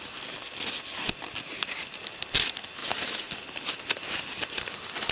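Sheet of paper rustling and crackling as it is folded by hand and its flaps tucked in, with irregular small crackles and a sharper crackle about two seconds in.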